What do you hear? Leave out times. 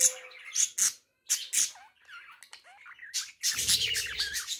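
Budgerigar warbling and chattering at its reflection in a toy mirror: a continual stream of chirps, short whistles and quick clicks.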